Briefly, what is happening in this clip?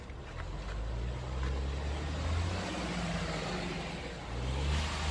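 Cummins ISM inline-six diesel in a Neoplan AN440 transit bus, revved over and over.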